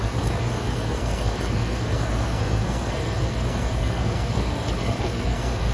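Outdoor central air-conditioning condenser fan running: a steady, loud low hum with an even rush of air.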